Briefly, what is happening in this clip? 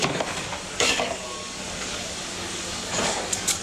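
Stainless-steel milk pitchers and cups clinking and knocking on a metal counter, about five separate clatters, over a steady low hum of café equipment.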